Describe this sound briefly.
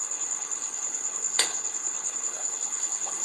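A puri sizzling as it deep-fries in hot oil in a kadai while a ladle presses it to puff it up.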